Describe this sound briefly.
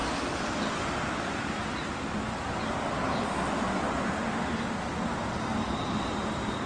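Steady low engine rumble with a noisy hiss, held without revving and easing slightly over the stretch.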